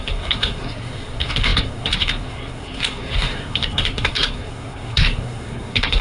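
Typing on a computer keyboard: irregular runs of light key clicks with short pauses between them.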